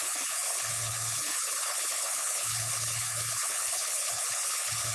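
Chopped onions and tomatoes frying in oil in a pan, a steady sizzling hiss.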